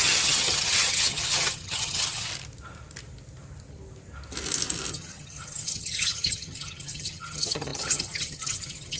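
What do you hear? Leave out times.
Raw chicken pieces being emptied from a plastic bag into a stainless steel sink and handled wet, with plastic rustling, dripping liquid and small knocks and clicks.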